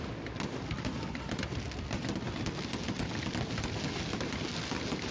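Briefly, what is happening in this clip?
Fireworks display: a rapid, dense run of bangs and crackles over a steady low rumble.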